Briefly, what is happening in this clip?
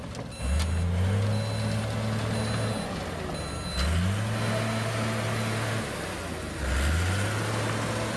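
Komatsu D37E crawler dozer's diesel engine running under load, its pitch dropping and recovering several times as it pushes dirt with the blade and moves on its tracks.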